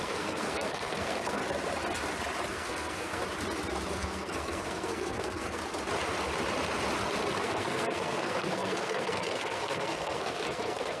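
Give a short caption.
7mm-scale (O gauge) model trains running on the layout.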